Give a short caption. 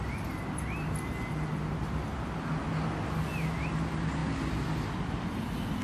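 Steady rumble of city street traffic.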